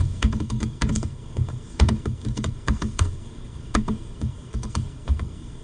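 Typing on a computer keyboard: faint, irregular keystrokes, a few per second.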